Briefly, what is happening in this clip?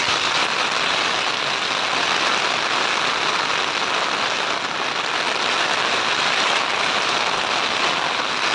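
Heavy rain falling on a camping tent, heard from inside: a steady rush that swells and eases in waves.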